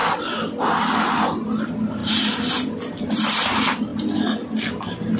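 A man slurping and chewing masala Maggi instant noodles: a series of short hissing slurps and breaths, about one a second, over a low steady hum.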